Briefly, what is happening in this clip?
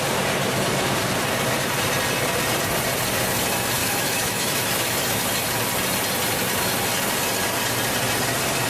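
Candy production machinery running steadily: a continuous mechanical whir over a steady low hum from the conveyors and the die forming rollers.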